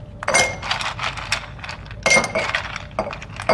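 Ice cubes tipped from a glass bowl into a drinking glass, clinking against the glass and each other in two main runs of clinks, one about half a second in and another past the middle.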